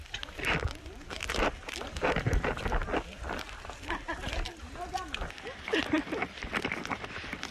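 Footsteps on a wet, muddy dirt trail, uneven and irregular, with people's voices and laughter coming and going.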